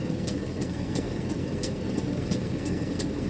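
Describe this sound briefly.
Hydraulic excavator's diesel engine running steadily at working revs.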